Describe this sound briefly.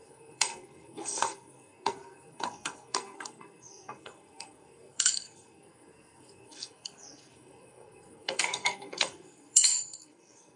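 Metal spanners and pliers clinking and clattering as they are picked up, dropped and knocked together, in irregular sharp clinks with short pauses between.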